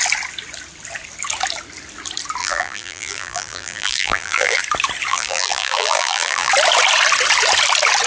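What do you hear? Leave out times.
Small waves lapping and trickling over a pebble lakeshore, washing in and out unevenly.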